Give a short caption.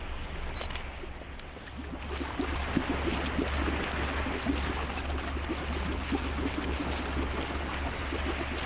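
Wind on the microphone over the wash of sea waves around a small boat.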